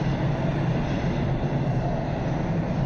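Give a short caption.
Toronto Rocket subway train.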